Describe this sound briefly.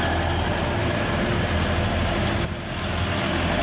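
DB class 605 ICE TD diesel multiple unit passing close by, its underfloor diesel engines droning with steady engine tones over the rumble of the wheels.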